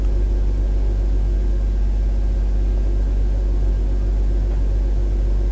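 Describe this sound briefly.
Samsung WF9700N3W front-loading washing machine on its wool cycle with a load of blankets: a steady low hum, with no tumbling thuds or splashes standing out.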